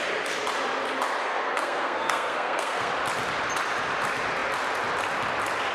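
Sports-hall din during an amateur volleyball match. Many sharp taps and thuds come from the ball and the players on the court, over a steady background of hall noise.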